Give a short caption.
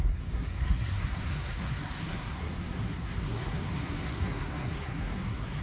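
A 2014 Ford Edge SUV driving slowly through a deep muddy puddle, heard from inside the cabin.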